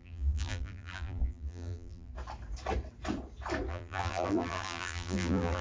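Bathwater splashing and sloshing in a bubble-filled tub as a baby moves about in it: a run of short splashes, sparse at first and coming thicker and louder over the last couple of seconds.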